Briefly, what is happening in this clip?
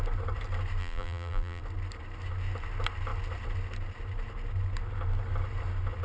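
BMW 335d driving on packed snow, heard from a camera mounted outside on its flank: a steady heavy low rumble of wind buffeting the microphone mixed with tyre and road noise.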